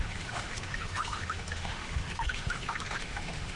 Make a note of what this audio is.
Streamlet (extremely subtle,soft & magical)
At the National Park of Germany. Normalized +6db.
magical-streamlet, subtle-streamlet, soft-streamlet, streamlet